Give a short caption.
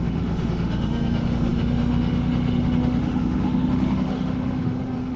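Alexander Dennis Enviro200 Dart bus under way, its Cummins ISBe diesel engine driving through a Voith DIWA automatic gearbox.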